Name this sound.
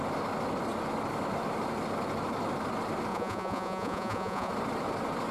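bus engine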